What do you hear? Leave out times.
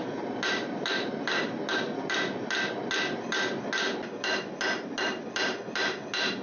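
Hand hammer striking a punch and drift driven into a red-hot steel hammer head on an anvil, opening the hammer's eye.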